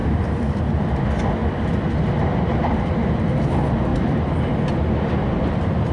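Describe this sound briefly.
Cabin running noise of an E5 series Shinkansen.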